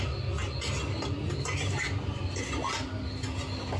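Metal utensil clinking and scraping against a stainless steel cooking pot, a handful of separate clinks, over a steady low hum.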